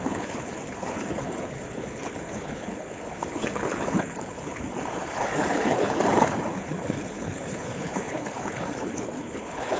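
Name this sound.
sea waves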